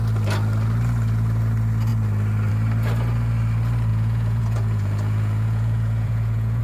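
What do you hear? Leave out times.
JCB 8018 mini excavator's diesel engine running steadily as the machine tracks across the gravel, with occasional sharp clanks.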